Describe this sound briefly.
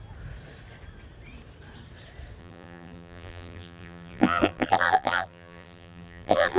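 A person coughing.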